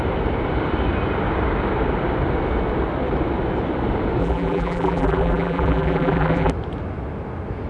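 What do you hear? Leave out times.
Cargo jet's engines during departure.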